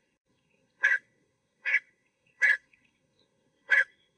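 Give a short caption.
Pied avocet calling.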